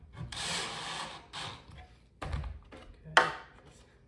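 Cordless drill briefly driving a screw into the rack's bottom panel, a burst of about a second, followed by a dull thud and then a single sharp knock near the end.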